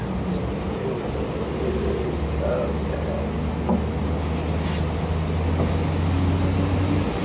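A steady low engine-like hum that grows somewhat louder from about halfway, with a single sharp knock about three and a half seconds in as the acoustic guitar is picked up.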